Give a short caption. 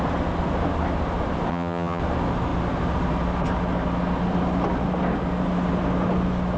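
Engine of a TU6P narrow-gauge diesel locomotive running steadily.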